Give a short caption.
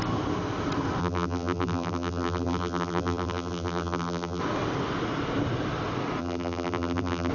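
Steady road and engine noise inside a Toyota car's cabin at highway speed.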